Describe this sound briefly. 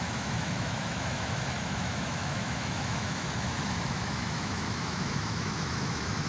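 Steady rushing of water pouring out of the dam's outlet chute and over its concrete lip into foaming white water, an even noise with no breaks.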